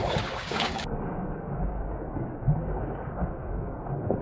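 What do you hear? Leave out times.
Water splashing and churning at the surface as a school of fish thrashes in a feeding frenzy, over a steady low rumble.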